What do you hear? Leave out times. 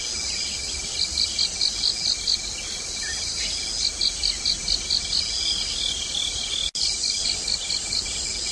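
Insects chirping.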